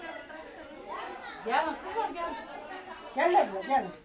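Several voices talking over one another in a room, with louder words about two seconds in and again near the end.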